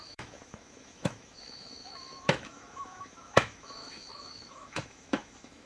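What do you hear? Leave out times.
Hoe blade chopping into earth.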